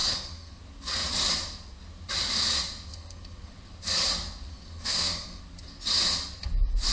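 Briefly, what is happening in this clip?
A person breathing hard close to the microphone.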